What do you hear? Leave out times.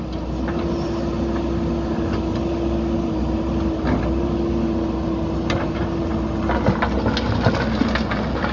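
JCB 3DX backhoe loader's diesel engine running steadily under load while its bucket digs into a pile of stones.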